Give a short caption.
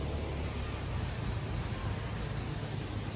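Motorcycle on the move: a steady engine rumble under an even rush of wind noise on the helmet-mounted microphone.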